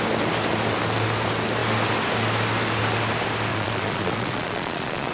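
Heavy tropical rain falling steadily on forest foliage and thatch, an even hiss throughout. A low steady drone runs underneath and stops near the end.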